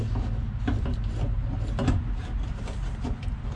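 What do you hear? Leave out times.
Fuel pump assembly being twisted and worked out of a car's fuel tank opening by hand: scattered light knocks, clicks and scraping of plastic and metal, over a low steady hum.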